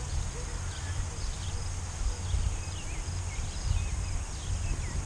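Wind buffeting the microphone with an uneven low rumble, and faint short bird chirps scattered through it.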